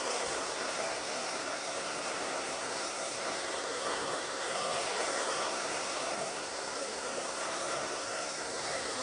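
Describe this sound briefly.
Handheld hair dryer running steadily, a continuous rushing blow of air.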